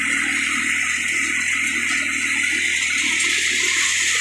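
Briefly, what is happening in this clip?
Tractor-driven threshing machine running steadily, its drum and blower fan making a constant loud rush as chaff and straw dust are blown out of the machine.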